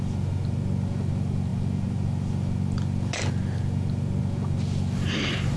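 A person sniffing an old powder case to smell it: a short sharp sniff about three seconds in, then a longer inhale near the end, over a steady low hum.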